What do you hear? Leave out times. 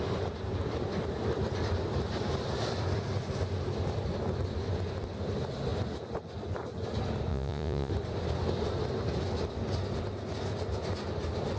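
Double-stack intermodal container cars of a BNSF freight train rolling past close by: steady rumble of steel wheels on rail with a continuous clickety-clack over the joints.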